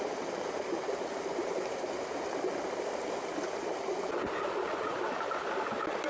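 River water running and splashing below a waterfall, a steady rushing hiss. A handful of quick sharp clicks come near the end.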